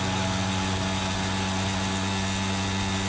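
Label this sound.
moped engine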